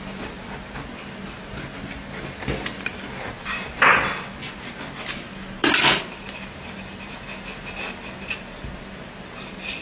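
A knife scraping against the metal tube of an aluminium chiffon cake pan as the cake is cut free, with small clicks, a short scrape about four seconds in and a louder, sharper scrape or clatter about six seconds in.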